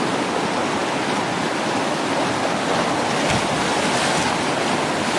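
Whitewater rapids rushing, a loud, steady wash of churning river water.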